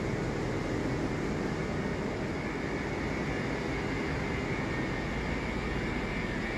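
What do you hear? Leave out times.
Steady, loud din of a ship's engine room: running machinery such as diesel generators, pumps and ventilation blending into one even roar.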